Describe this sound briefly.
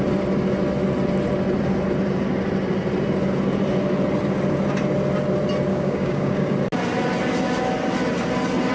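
Farm tractor engine running steadily under working load during silage making.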